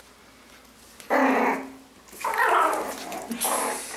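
One-month-old Yorkshire terrier puppies growling in play-fighting, three short rough growls starting a little over a second in.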